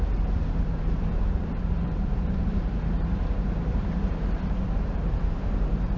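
Small center-console motorboat running at speed: a steady engine drone with water rushing along the hull and wind on the microphone.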